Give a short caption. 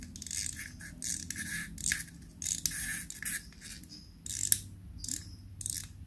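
Small hard-plastic toy parts being handled.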